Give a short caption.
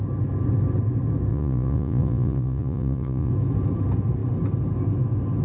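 Steady cabin noise of an airliner in flight: a loud, even low rumble of engines and rushing air heard through the fuselage, with a faint steady hum above it.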